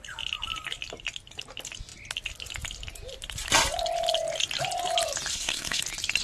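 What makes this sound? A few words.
frying oil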